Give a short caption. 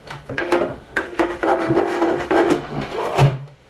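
Handling noise of a plastic computer monitor and its cables on a desk.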